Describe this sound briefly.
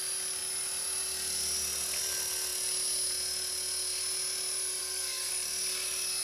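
Radio-controlled model helicopter in flight: a continuous rotor and motor whine with a steady high tone.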